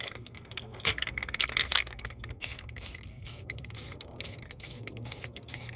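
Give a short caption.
Aerosol spray can of gloss black paint spraying a brake caliper in many short bursts.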